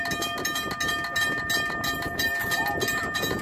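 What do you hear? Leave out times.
Multi-chime train horn sounding a steady chord of several notes held together.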